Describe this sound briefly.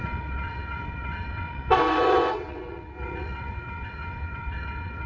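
An approaching Siemens Charger diesel locomotive sounds its air horn.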